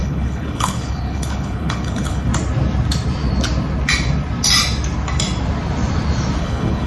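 Metal spoon clinking and scraping on a plate during eating: scattered sharp clicks, the loudest two about three and a half to four and a half seconds in, over a steady low hum.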